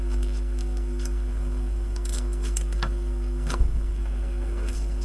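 Metal tweezers ticking and scraping on an iPhone 8 logic board as a sticker is peeled off: scattered light clicks, the loudest cluster just before three and a half seconds in, over a steady hum.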